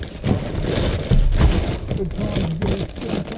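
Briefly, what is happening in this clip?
Rubbish being rummaged through by hand close to the microphone: plastic rubbish bags and paper rustling and crinkling, with irregular clatters and knocks of objects against a metal skip bin.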